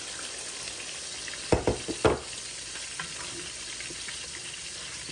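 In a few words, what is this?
cooking sauce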